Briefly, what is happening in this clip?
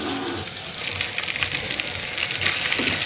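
Salted egg and vegetables sizzling in oil in a pan, stirred with a metal spoon that scrapes and clicks against the pan now and then.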